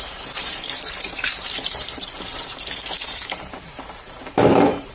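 Water poured from a glass jug into a frying pan of stew, a light trickling splash, then one short, loud knock about four and a half seconds in.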